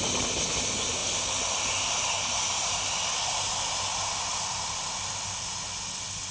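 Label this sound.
metal quenching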